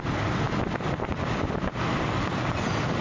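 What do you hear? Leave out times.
Motorbike engine running while riding through city traffic, with wind buffeting the microphone.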